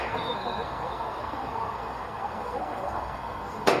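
Football match on an artificial pitch: distant players' voices and calls throughout, with two sharp knocks of the ball being kicked, one right at the start and a louder one near the end.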